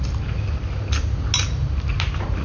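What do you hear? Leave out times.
A metal spoon clinking now and then against a small glass bowl as someone eats, in short, irregular clinks, with soft chewing between them.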